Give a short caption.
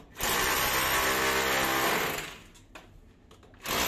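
Bosch SDS rotary hammer with a chisel bit hammering into a stuccoed brick wall, chipping away plaster and brick.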